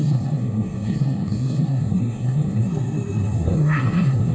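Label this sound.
cat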